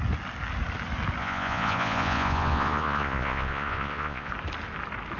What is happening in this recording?
Soundscapes > Urban
Car passing Recording 6
Transport, Cars, Road